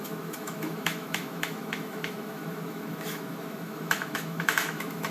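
Kitchen knife chopping fresh coriander leaves finely on a cutting board: irregular light taps of the blade on the board, with a quicker run of taps about four and a half seconds in.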